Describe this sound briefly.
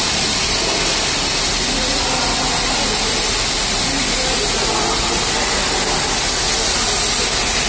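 A 260 W CO2 laser cutting machine cutting 20 mm MDF, running with a steady airy hiss as the laser head traces the cut.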